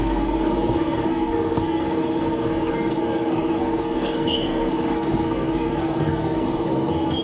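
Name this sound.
machine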